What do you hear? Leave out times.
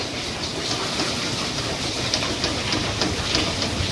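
Repurposed top-loading washing machine on its spin cycle, whirling a plastic fish basket of washed salad greens to spin them dry.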